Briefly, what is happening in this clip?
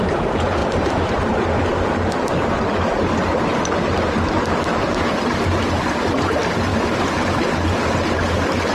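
A small mountain creek running over rocks: a steady rush of water, with a few faint ticks on top.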